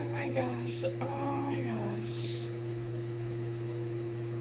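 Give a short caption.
A steady low mechanical hum throughout.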